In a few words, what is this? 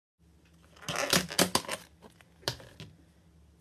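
slime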